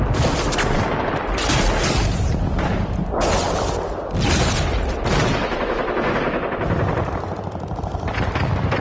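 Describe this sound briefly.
Heavy gunfire from rifles, many shots in quick succession with hardly a pause.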